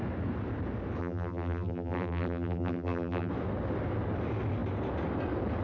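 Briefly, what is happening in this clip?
Double-stack intermodal freight train's well cars rolling past: a steady rumble of steel wheels on rail, with scattered small clicks and a faint high whine that comes and goes.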